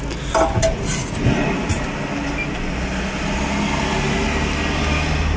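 Dishes being washed by hand at a caravan sink: a few clinks and knocks of crockery about a half and one and a half seconds in, over a steady low hum that grows a little stronger in the second half.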